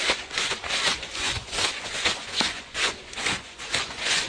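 Footsteps walking through long grass, each step a soft swish, about two a second.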